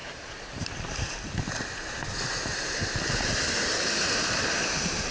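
Ocean surf breaking and washing up the beach, the rush swelling from about one and a half seconds in and easing near the end, with wind buffeting the microphone.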